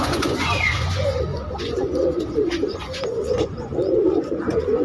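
Domestic pigeons cooing, one low warbling phrase after another throughout.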